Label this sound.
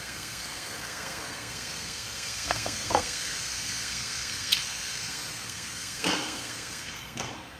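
hand tools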